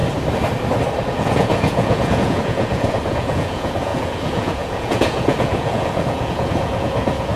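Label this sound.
train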